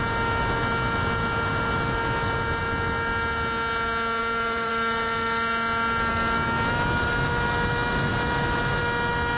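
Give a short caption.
RC aircraft's motor and propeller running in flight, heard through an onboard keychain camera.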